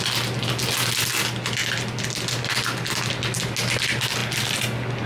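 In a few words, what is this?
snack wrapper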